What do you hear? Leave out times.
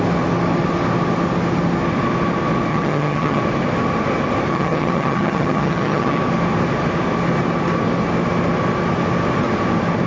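Fruit-processing plant machinery running continuously: a steady rushing din with a constant mid-pitched whine and a low hum that comes and goes.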